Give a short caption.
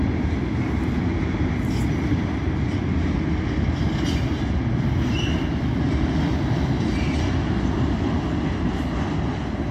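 Freight train of hopper wagons rolling past, a steady rumble of wheels on rails with a few short, high wheel squeaks.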